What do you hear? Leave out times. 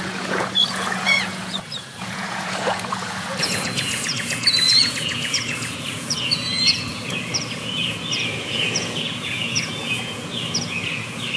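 Many birds chirping and calling over one another in a dense chorus.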